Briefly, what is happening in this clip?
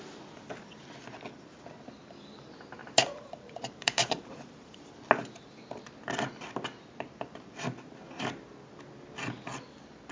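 Hand tools and a short PVC plastic pipe piece being handled and worked on a workbench.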